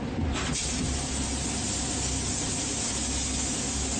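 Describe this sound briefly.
Gravity-feed air spray gun hissing as it sprays paint.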